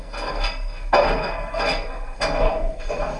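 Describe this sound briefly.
Bison herd crowding through corral pens.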